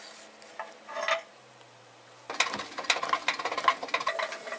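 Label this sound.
file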